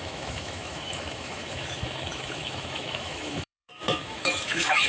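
Diced bottle gourd frying in oil in a metal wok, with a steady sizzle. Near the end, after a brief break, a metal spatula knocks and scrapes against the pan a few times as the mixture is stirred.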